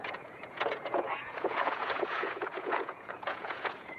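Paper bag rustling and crinkling irregularly as food is got out of it.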